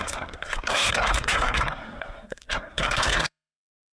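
Loud rushing water and knocks picked up by an underwater fishing camera's housing microphone as the water around it churns in a tarpon's strike on the bait. It cuts off suddenly about three and a half seconds in.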